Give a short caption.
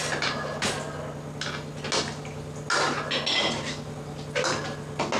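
Metal spoon stirring a thin tomato gravy with baby corn in a metal pan, scraping and knocking against the pan's sides and bottom in irregular strokes.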